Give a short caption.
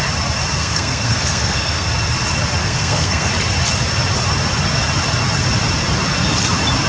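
Steady outdoor background noise: a constant low rumble with two faint, steady high-pitched tones above it.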